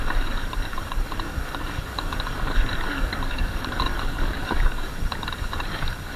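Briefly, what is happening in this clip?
Mountain bike riding fast down a dirt trail: a continuous clatter of small rattles and clicks from the bike over rough ground, with tyre noise and wind rumbling on the microphone.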